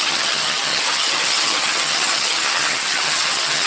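Heavy rain mixed with hailstones pelting a concrete courtyard: a loud, steady downpour.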